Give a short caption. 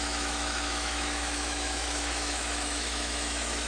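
Drywall texture hopper gun spraying acoustic popcorn ceiling texture: a steady rush of compressed air blowing the mix out of the nozzle, over the steady hum of an air compressor running.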